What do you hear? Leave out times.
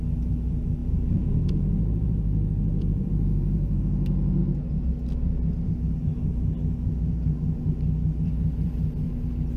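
A boat's engine running steadily.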